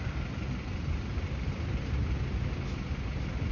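Fire-department van's engine running at low speed as the van creeps forward, a steady low rumble.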